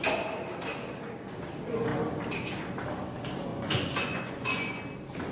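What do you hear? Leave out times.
Table tennis rally: the plastic ball clicking off the paddles and bouncing on the table in a quick, uneven run of sharp ticks.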